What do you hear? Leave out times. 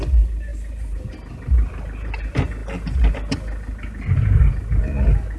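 Car engine idling, heard from inside the cabin while the automatic car is held on the brake, with irregular low thumps and a few sharp clicks.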